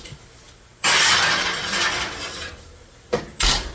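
A glass baking dish being slid onto an oven rack: a scraping rush starts suddenly about a second in and fades away. Near the end the oven door shuts with a thump.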